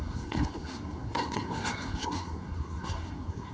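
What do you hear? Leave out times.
Tennis balls struck by racket strings in a volley exchange at the net.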